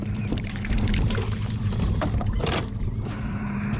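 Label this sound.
boat motor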